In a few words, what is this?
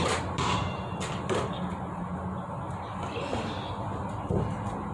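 basketball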